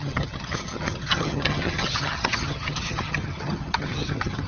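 Ice hockey play: skate blades scraping the ice, with several sharp clacks of sticks and puck scattered through, over a steady low rumble.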